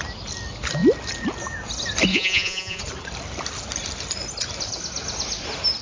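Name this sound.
fishing lure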